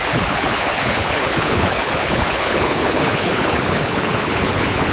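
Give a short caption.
A waterfall cascade: white water rushing steadily over rocks and logs in a forest creek.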